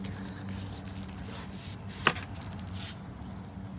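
Rapala fillet knife sliding through a coho salmon along its backbone, faint, with one sharp click a little over two seconds in. A steady low hum runs underneath.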